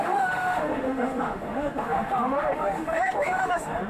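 A group of women's voices talking over one another, several at once, with no single voice standing out.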